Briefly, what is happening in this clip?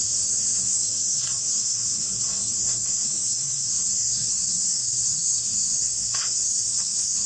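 Steady, high-pitched chorus of insects droning without a break, with a few faint ticks scattered through.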